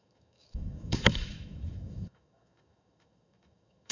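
BB gun shots: about a second in, a second and a half of rustling handling noise with one loud sharp clack, and near the end a single short, sharp snap of the gun firing.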